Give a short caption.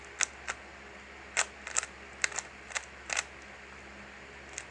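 3x3 Rubik's cube layers being turned quickly by hand in a speed solve: sharp plastic clicks, singly and in quick clusters, coming irregularly over a steady low hum.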